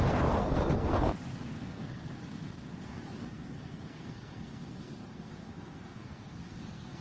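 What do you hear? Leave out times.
Jet blast from a Boeing 737-800's CFM56 turbofans at high thrust, aimed straight at the microphone: a loud, buffeting rush of engine noise and wind.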